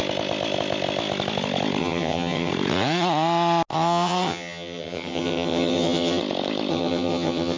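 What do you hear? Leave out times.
Stihl 500i two-stroke chainsaw idling with a rapid, steady putter.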